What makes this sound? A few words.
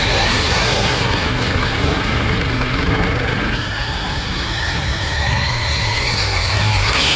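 electric motor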